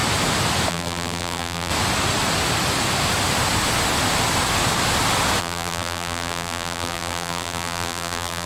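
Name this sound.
wind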